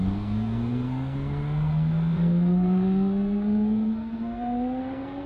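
Porsche 911 GT3's naturally aspirated flat-six accelerating away under load, its pitch rising steadily in one long pull.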